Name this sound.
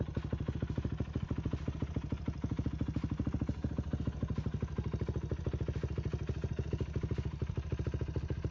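quad engine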